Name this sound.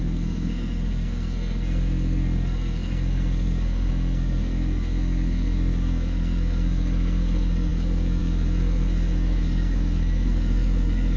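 tractor engine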